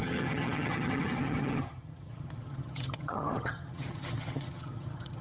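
A kitchen appliance motor running with a rough, growling drone that cuts off suddenly about two seconds in, leaving a steady low hum. About a second later comes a short falling squelch of sauce being squeezed from a bottle.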